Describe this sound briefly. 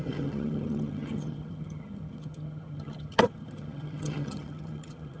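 Motor vehicle engines passing, swelling and fading several times, with a few sharp clicks and taps in between.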